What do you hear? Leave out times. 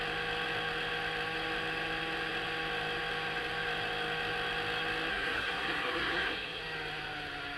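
Novarossi .57 nitro engine of an RC helicopter running up on the ground with the rotor spinning.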